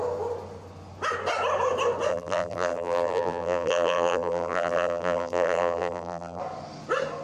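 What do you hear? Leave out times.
Several dogs barking and yipping over one another almost without pause.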